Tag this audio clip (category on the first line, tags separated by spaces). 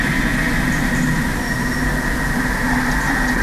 Soundscapes > Nature
nature phenological-recording Dendrophone